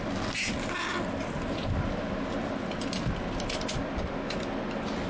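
Crinkling and rustling of clear plastic wrap as it is handled and cut open with a utility knife, with two louder crinkles about half a second in and a few soft knocks on the bench, over a low steady hum.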